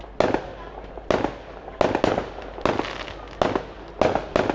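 Aerial firework shells bursting in a rapid series of sharp bangs, about nine in five seconds, each trailing off in a short echo.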